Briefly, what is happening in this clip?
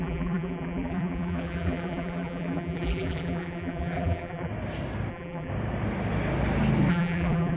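Steady low rumble of background vehicle noise with a faint engine-like hum, swelling slightly late on.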